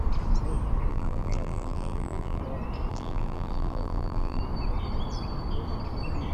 Jerzmanowskich Park, Kraków, Polska - (740) Easter afternoon in Jerzmanowskich Park
Birds (eurasian blue tit and european starling ) chirping in the park.
Recordred with Tascam DR-100 MK3
Sound posted by Katarzyna Trzeciak